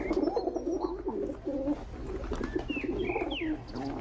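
A flock of pigeons cooing continuously in overlapping low, wavering notes. A few short, higher bird chirps and whistles sound over them, several of them about three seconds in.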